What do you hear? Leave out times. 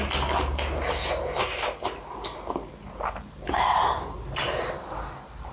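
Close-up chewing and mouth sounds of someone eating spicy noodles and momos: soft wet smacks and clicks.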